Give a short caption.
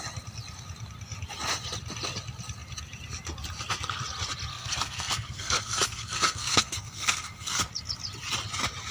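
A plastic lay-flat irrigation pipe rustling and scraping over sand as it is unrolled, with many short irregular crackles, over a steady low hum.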